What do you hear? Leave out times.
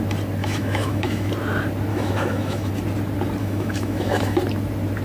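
Chopsticks tapping and scraping against the inside of an instant ramen cup as the last noodles are scooped out.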